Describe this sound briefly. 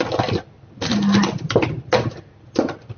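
Small cosmetic items being rummaged through and knocked together.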